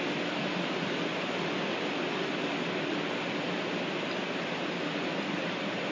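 Steady, even rushing hum of a standing 500 series Shinkansen's equipment cooling fans and air conditioning, heard from the platform right beside the cars.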